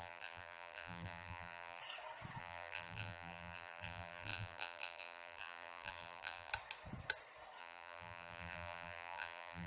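Metal painting knife mixing oil paint on a palette: soft scraping strokes with irregular sharp clicks and taps of the blade on the palette, thickest in the middle.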